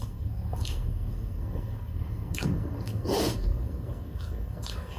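Close-up mouth sounds of a person eating rice and gravy by hand: chewing with small wet clicks and smacks, and one louder, short hissing noise about halfway through.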